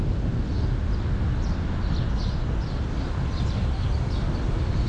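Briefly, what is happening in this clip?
Steady low rumble of wind buffeting the microphone from a moving car, with birds chirping in many short, high calls throughout.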